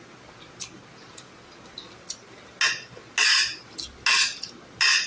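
A metal spoon scraping and clinking against a plate as rice is scooped up: a run of about five short scrapes starting about three seconds in.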